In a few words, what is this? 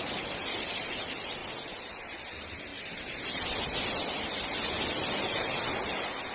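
sea waves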